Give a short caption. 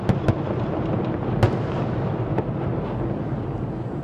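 Aerial firework shells bursting in the distance.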